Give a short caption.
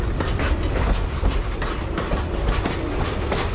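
Amtrak Auto Train autorack cars rolling past close by: a steady rumble with a continuous run of wheel clicks as the wheels cross the rail joints.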